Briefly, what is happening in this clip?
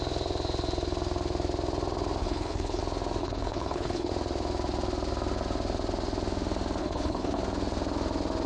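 Night ambience from trail cameras.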